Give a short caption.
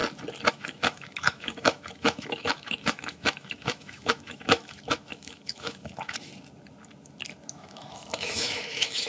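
Close-miked eating: chewing with crisp crunching and mouth clicks, coming in bouts with a couple of brief lulls.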